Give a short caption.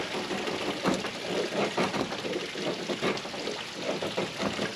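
Knife blade shaving thin curls off a wooden stick to make a feather stick: repeated irregular scraping strokes, over a steady hiss.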